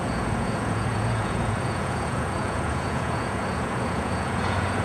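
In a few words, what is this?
insects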